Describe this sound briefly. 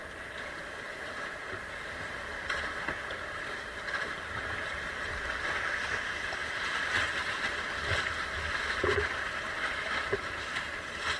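Fast-flowing river water rushing through a weir rapid, heard from a kayak, with paddle strokes splashing.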